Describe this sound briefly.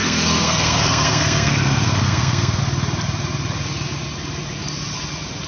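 A motor vehicle passing by.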